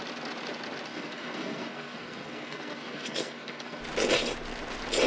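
Steady rain falling around an open car. Near the end come two loud slurps as a mouthful of cold noodles is sucked in.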